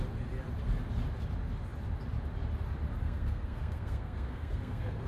Binaural recording of a tram ride from Arena to Könyves Kálmán körút.
Recorded with Soundman OKM on Zoom H2n.
Közép-Magyarország, Magyarország, January 2017